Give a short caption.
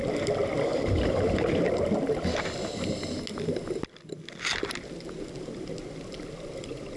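Muffled underwater noise heard through an action camera's waterproof housing.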